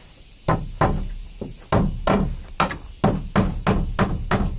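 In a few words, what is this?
hammer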